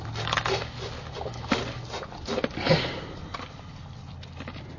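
A person chewing a mouthful of dry dog food kibble, with irregular crunches that are loudest about three seconds in and then die down.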